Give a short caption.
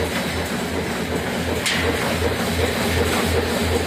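PY-950 roll-fed paper-plate die-cutting machine running.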